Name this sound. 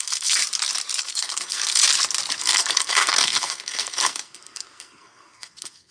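card pack wrapper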